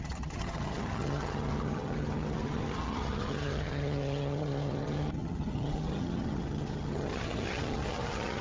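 Drag racing car engine at full throttle, its pitch rising as the car accelerates down the strip. A second rising run starts about five seconds in.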